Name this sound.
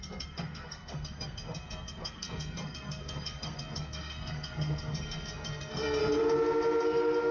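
steam locomotive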